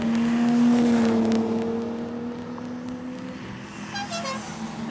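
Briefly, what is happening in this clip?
A stream of Nissan Skylines driving past at speed on a race-track straight, one after another. Each engine swells as the car nears and drops in pitch as it goes by.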